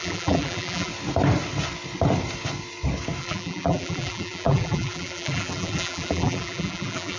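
Spatula stirring and scraping a thick tomato-and-spice masala around a non-stick frying pan, about one scrape a second, over a faint steady sizzle. The masala is being fried down until the tomatoes break into a paste.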